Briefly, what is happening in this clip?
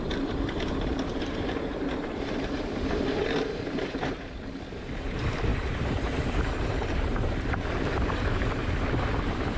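YT Decoy mountain bike ridden along a dirt trail: steady tyre and riding noise with rattles and knocks, heard through a helmet chin-mounted camera.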